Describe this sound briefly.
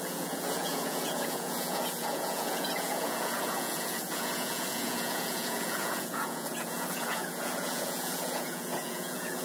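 Pressure-washer wand spraying water onto a car, a steady hiss over the hum of the washer's pump.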